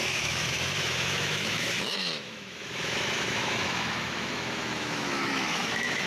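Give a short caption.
Sport motorcycle engines running and revving as the bikes pull away, their pitch rising and falling with each rev, over the noise of passing road traffic.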